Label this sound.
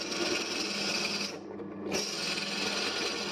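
drill press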